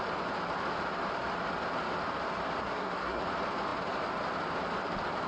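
Steady, even background hiss with no speech, unchanging throughout.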